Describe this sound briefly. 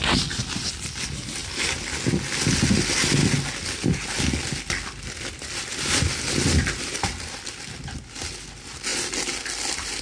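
Small pets clambering over a spiky rubber balance cushion and a fabric play tunnel: steady irregular crinkling and scratching, with soft thumps now and then.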